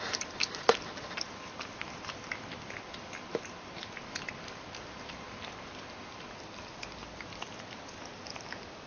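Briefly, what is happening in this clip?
Ragdoll cat eating a mash of crushed kibble softened with hot water.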